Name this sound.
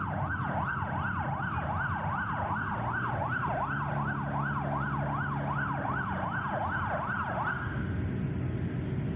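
siren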